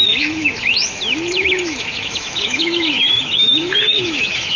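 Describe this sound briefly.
Recorded birdsong.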